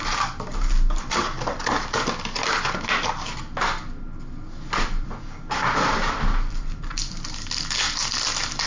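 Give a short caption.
Plastic and foil trading-card wrappers crinkling and tearing as a fresh box of hockey card packs is opened.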